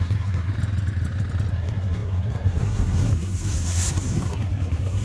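Small engine idling steadily at a low, even speed. About three seconds in, a hiss rises briefly and fades.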